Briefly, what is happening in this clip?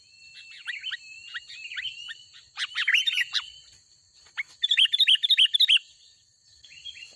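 Sooty-headed bulbul (kutilang) singing in repeated bursts of rapid chattering notes.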